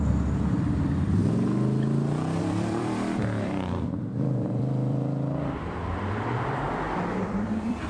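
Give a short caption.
Sports and muscle cars accelerating past one after another, their engines revving up in rising pitch and dropping back at each gear change, several times over.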